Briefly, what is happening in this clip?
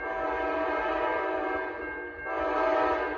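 Locomotive horn sounding a run of long and short blasts.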